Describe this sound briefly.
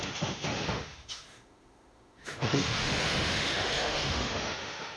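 Glass and debris shattering and crunching as a pickup truck moves through a store's smashed storefront.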